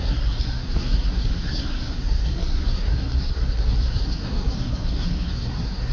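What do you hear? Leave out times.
Outdoor park ambience: a steady low rumble under a high hiss, with a few faint bird chirps.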